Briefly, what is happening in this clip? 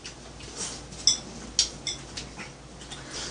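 Chopsticks and spoons clinking against bowls and plates now and then, in sharp separate clicks.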